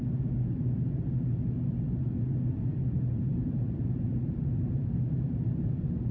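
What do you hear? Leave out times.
Jet airliner in cruise heard from inside the cabin: a steady, loud drone of engine and airflow noise, a low rumble with a few steady low hums in it.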